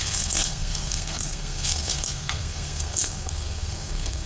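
Tempering frying in hot oil in a kadai: peanuts, cumin, mustard seeds and freshly added urad and chana dal sizzling steadily, with scattered sharp crackles and pops.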